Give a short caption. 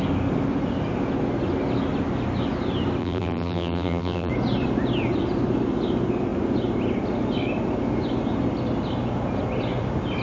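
Several birds chirping and singing at once, many short quick downward-sliding notes throughout, over a low steady rumble.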